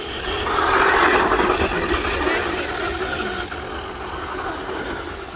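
A vehicle passing on the road: a swell of rushing noise about a second in that fades away over the next few seconds.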